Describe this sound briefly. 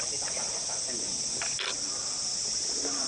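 A chorus of cicadas singing in the trees, one high, even wall of sound that never lets up. Faint voices of people nearby and a couple of light ticks sit underneath.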